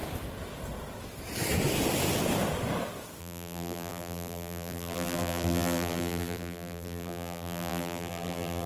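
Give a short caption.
Small ocean waves breaking and washing onto a sandy bay shore.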